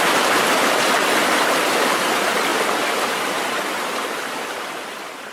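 Stream water running, a steady rush that fades out towards the end.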